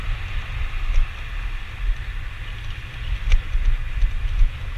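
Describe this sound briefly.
Heavy wind rumble on the microphone of a camera moving along a road, over road hiss.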